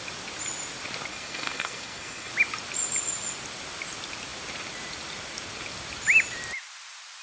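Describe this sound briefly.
Common ringed plover giving short, clear whistled calls, many of them rising, repeated at irregular intervals, over a steady background hiss.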